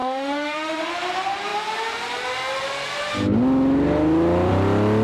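Car engine accelerating through a tunnel, its pitch climbing steadily. About three and a half seconds in it cuts to a louder, deeper recording from inside the cabin of a W140 Mercedes S600 with equal-length headers, its V12 pulling hard with the pitch rising again. The owner likens that sound to an open-header V6 that seems to be 'trying' to make its noise, the sign of low compression.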